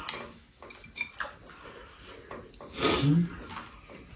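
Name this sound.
cutlery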